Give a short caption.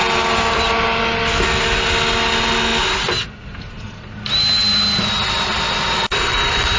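Cordless drill boring into a new cedar gate post, the motor whining at a steady speed in three runs.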